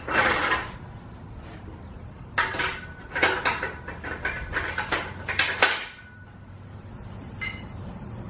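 Steel yoke parts and bolts clanking and clinking as the frame's bolt holes are lined up and bolted: sharp metallic knocks with short ringing. One group comes near the start, a quick run of knocks follows from about two and a half to five and a half seconds in, and a single ringing clink comes near the end.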